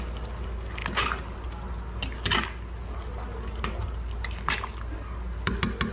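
A pot of chicken soup with malunggay leaves being stirred: a few short sloshes of liquid and clinks of a utensil against the pot, over a steady low hum.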